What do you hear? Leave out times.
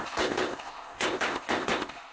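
Rapid pistol fire in five quick strings of roughly three to six shots each, with short pauses between strings, each shot trailing off in a brief echo.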